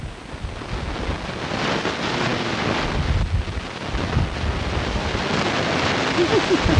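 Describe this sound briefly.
Wind buffeting a camcorder's microphone on an open ski chairlift.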